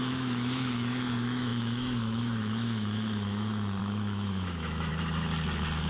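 Fiatagri tractor's diesel engine running hard under a pulling load, its pitch sagging slowly and then dropping further about four and a half seconds in as the load pulls the revs down.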